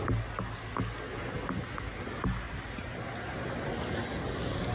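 Steady low rumble of street traffic, with six sharp, irregular knocks in the first half; the last knock is the loudest.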